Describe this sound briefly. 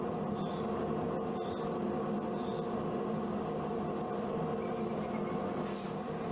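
Amada Brevis laser cutting machine running a cutting program: a steady machine hum with several held tones, broken by bursts of hissing that start and stop several times as the head cuts holes in the sheet-metal box.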